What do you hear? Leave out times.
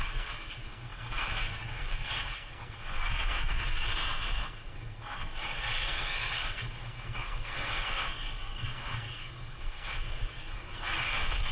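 Skis swishing through soft spring snow in repeated turns.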